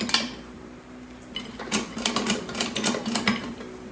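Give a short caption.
Hunter Coastal Breeze 52-inch ceiling fan running with a steady low hum.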